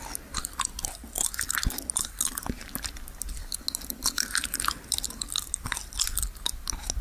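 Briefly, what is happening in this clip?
Jelly candy being chewed right at the microphone, with a hand cupped around the mouth. It makes a dense, irregular run of quick wet clicks and squishes.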